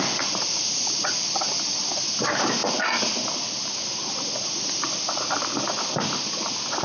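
Small clicks and scrapes of hands fitting a wire into a plastic screw-terminal connector block inside a plastic enclosure and turning its screw with a small screwdriver. Scattered light clicks, with a short flurry of them about two and a half seconds in.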